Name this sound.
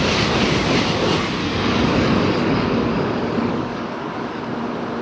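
train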